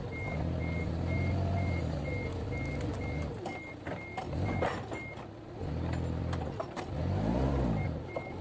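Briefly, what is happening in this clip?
Forklift engine revving up and falling back several times as the hydraulic levers are worked.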